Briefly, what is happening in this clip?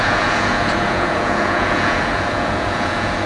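Steady mechanical hum with a low drone and a few steady tones, broken by a handful of faint light clicks.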